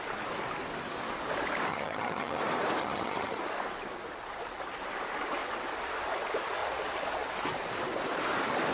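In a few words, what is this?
ocean waves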